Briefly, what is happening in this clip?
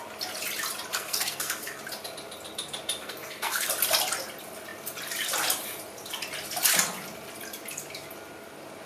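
Soapy water in a filled bathroom sink sloshing, splashing and dripping as a baby monkey is washed by hand, in irregular splashes.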